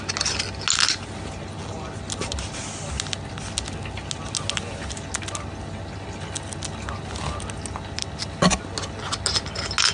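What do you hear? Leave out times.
A cockatiel handling a coin around a piggy bank: scattered light clicks and scratches.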